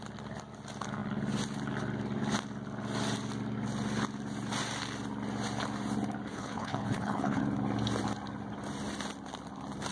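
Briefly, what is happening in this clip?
Brush crackling and snapping in irregular bursts as someone pushes on foot through thick scrub, over a steady low engine hum.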